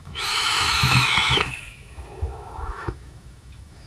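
A person exhaling a breath of vapour from an e-cigarette: one breathy rush lasting about a second and a half, followed by a few faint clicks.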